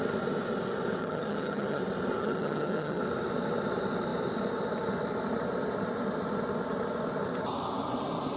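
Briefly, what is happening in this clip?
Propane torch burning steadily as it is held to a pile of slabs and logs.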